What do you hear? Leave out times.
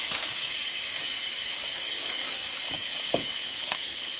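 Steady, high-pitched chorus of rainforest insects.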